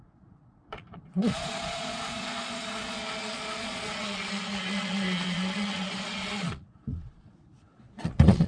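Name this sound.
drill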